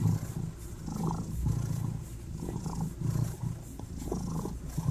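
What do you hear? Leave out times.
Orange-and-white domestic cat purring while being scratched on the cheek and neck, a faint low purr in a steady pulsing rhythm.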